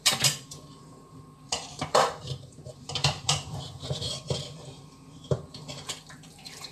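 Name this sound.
utensils and pot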